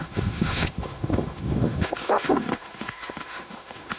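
Hikers' footsteps on a dry dirt and stone trail, an irregular patter of steps, with short bits of talking in the middle.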